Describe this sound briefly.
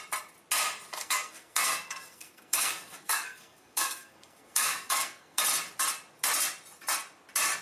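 Hand hammer striking a hot steel pan blank over a steel cylinder on the anvil.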